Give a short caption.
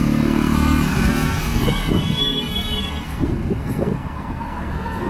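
A motor vehicle driving past on the street.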